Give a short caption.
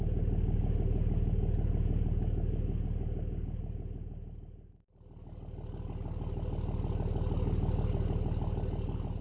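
Boat engine running steadily under way, in two stretches that each swell up and fade away.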